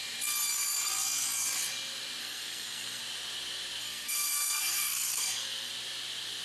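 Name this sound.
table saw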